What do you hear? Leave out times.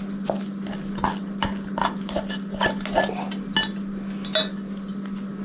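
A utensil scraping cooked rice out of a pot into a bowl: repeated clinks and scrapes against the pot.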